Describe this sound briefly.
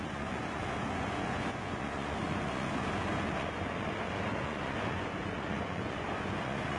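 Sevtec Vanguard hovercraft's engine and fans running steadily as it cruises on hover, with wind buffeting the microphone. The noise swells and eases slightly but never stops.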